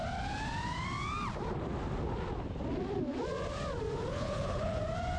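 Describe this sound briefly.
Brushless motors and propellers of an FPV quadcopter whining.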